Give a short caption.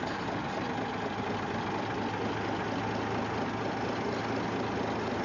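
Vintage tractor engines running steadily at low revs as a line of tractors drives slowly past.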